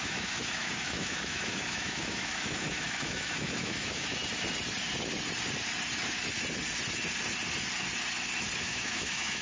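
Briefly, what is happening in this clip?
14 HP Kohler engine running a portable band sawmill as the saw head is pushed along its track.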